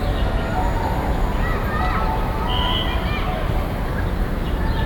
In the Park, Distant sound of school, Zoom H4n+ Soundman OKM II
New Taipei City, Taiwan, 28 June 2012, ~16:00